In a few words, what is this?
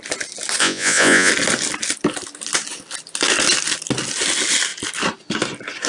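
card pack wrapper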